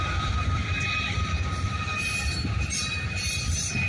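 Loaded ballast hopper cars rolling slowly past: a steady low rumble from the wheels on the rails, with a faint steady high squeal running through it.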